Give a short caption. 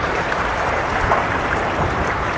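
Choppy Mediterranean sea washing steadily against the rocks of a breakwater, with a low rumble of wind on the microphone.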